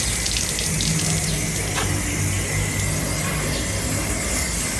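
Water running steadily from a tap and splashing over a chicken's feathers as it is washed by hand.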